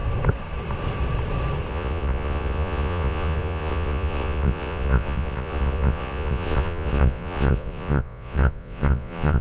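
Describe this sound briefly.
Wind buffeting a GoPro's microphone as a racehorse gallops on a dirt track.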